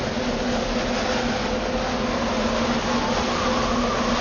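Strong wind blowing over the microphone in gusts, with a steady low hum and a wavering whistle that rises in the second half.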